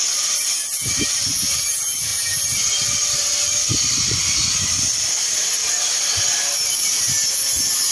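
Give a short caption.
Compressed-air paint spray gun hissing steadily as paint is sprayed onto a steel frame.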